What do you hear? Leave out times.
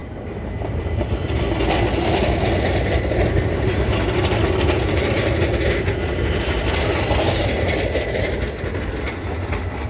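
Vintage electric tram running past on street rails through a junction and curve: a rumble with steel wheels clattering over rail joints and switches.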